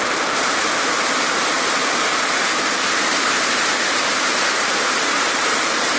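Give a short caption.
Heavy rain pouring down in a loud, steady hiss.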